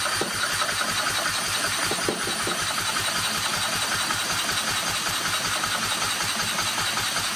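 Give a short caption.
Arctic Cat Panther's 303 cc Wankel rotary engine being cranked over in about eight short bursts.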